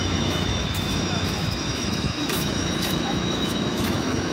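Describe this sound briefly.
Steady low rumble of city street ambience, with faint voices of people around and a few faint clicks.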